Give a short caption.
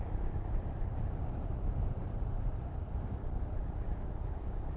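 Steady wind rush and road noise on a moving Royal Enfield Scram 411, with the low note of its single-cylinder engine underneath.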